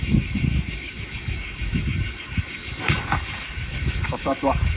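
Steady high chirring of insects, with a single sharp crack of a golf club striking a ball about two and a half seconds in.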